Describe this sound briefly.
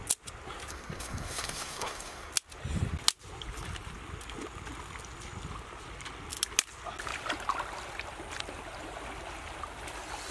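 Shallow river trickling and splashing over stones, with scattered knocks and clatters of stones and things being handled at the water's edge.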